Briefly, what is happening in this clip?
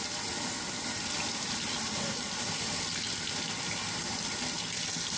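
Kitchen faucet running into a stainless steel sink while a whole gutted pompano is rinsed under the stream, water splashing over the fish and hands.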